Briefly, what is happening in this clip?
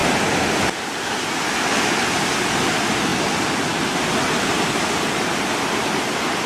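Steady rushing noise with a faint steady hum underneath.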